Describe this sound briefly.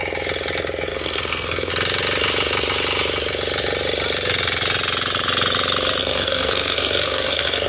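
Single-cylinder 6 hp diesel engine of a power weeder running steadily under load while cultivating between chilli rows, a rapid chugging.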